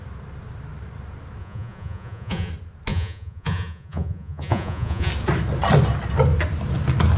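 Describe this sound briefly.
Rotten wooden stringer being pried and ripped out of a fishing boat's shaft alley.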